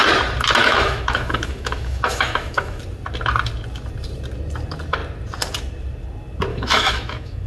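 Crushed stone and açaí seeds clicking and clattering onto a plastic tray as an orchid is pulled from its gravel-filled pot. A dense burst of clatter comes in the first second, then scattered single clicks, with a few more together near the end.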